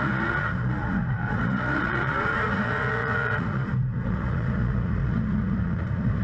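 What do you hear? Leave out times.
LS2 6.0-litre V8 in a drift-built Nissan 350Z, heard from inside the cabin, revving up and down hard through drifts, with tyres squealing at times.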